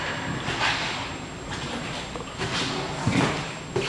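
Footsteps on a hard floor with rustling: a few short scuffs, the clearest about a second in, and a dull thump a little before the end.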